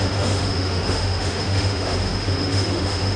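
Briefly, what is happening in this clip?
Passenger train heard from an open coach doorway: a high, steady wheel squeal from the flanges grinding on a curve.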